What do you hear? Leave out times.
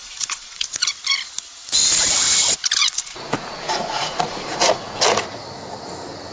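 Small metal squeaks and clicks from a steel bracket and bolt being handled.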